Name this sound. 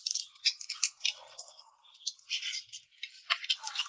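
shrimp peeling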